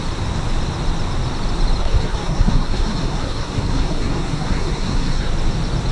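Outdoor field ambience: an uneven low rumble of wind on the microphone, with a faint steady high trill in the background.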